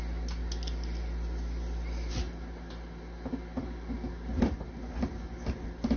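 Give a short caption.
Sped-up sound of hinge screws being driven into an RV cabinet door.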